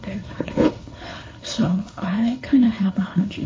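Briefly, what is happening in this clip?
A person chewing gum close to the microphone: irregular wet smacks and clicks of the mouth.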